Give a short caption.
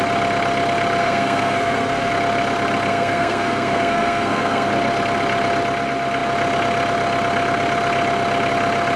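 Kubota L3940 tractor's diesel engine running steadily at low revs, with a constant high whine over the engine note.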